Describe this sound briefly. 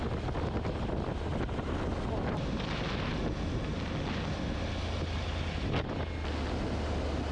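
Heavy wind buffeting the microphone of a camera on a moving motorcycle, over the engine's steady low drone.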